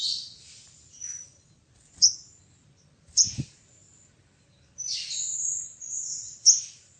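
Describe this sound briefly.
Male olive-backed sunbird singing.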